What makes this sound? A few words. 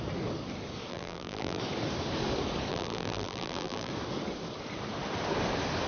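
sea waves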